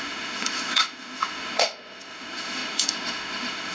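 Four short, sharp clicks and knocks of a JCPenney SLR 1 camera body being handled and turned over by hand, the second and third the loudest.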